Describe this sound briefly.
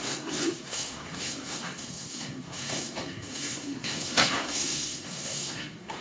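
Irregular scraping and rustling of dry cut grass and brush being worked by hand, with a faint steady low hum underneath.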